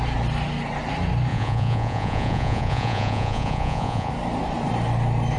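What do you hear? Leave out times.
Steady low rumble of a motor vehicle engine in a city street.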